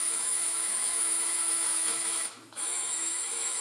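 Small electric motor and gearing of a brick-built RC fire truck running steadily with a high whine, turning the ladder turntable. It stops briefly about two and a half seconds in, then starts again.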